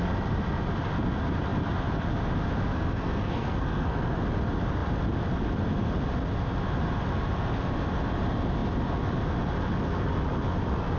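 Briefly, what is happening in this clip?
Motorcycle riding at road speed.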